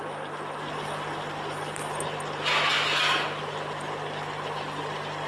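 Chicken pieces frying in a stainless-steel kadai over a gas burner: a steady sizzle under a low hum, with a louder swell of sizzling about two and a half seconds in.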